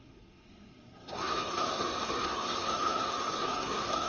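Electric sewing machine starting about a second in, then running at a steady speed with a steady high whine as it stitches a straight line of topstitching across fabric.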